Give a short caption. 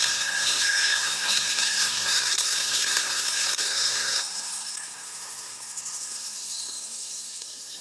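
A high-speed handheld die grinder polishing the ports of an aluminium two-stroke motorcycle cylinder.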